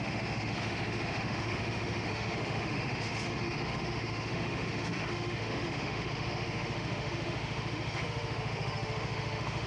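Yamaha Mio scooter's single-cylinder four-stroke engine idling steadily, with a brief click about four and a half seconds in.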